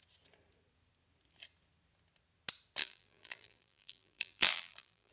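Sharp plastic clicks and snaps from a power bank's plastic housing as it is flexed and worked by hand to free the battery pack, its retaining tabs already broken off. The first half is nearly quiet with faint ticks; from about halfway a run of separate snaps follows, the loudest near the end.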